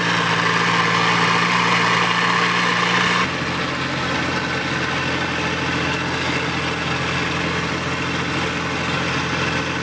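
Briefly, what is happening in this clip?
Boat engine running steadily with a low hum.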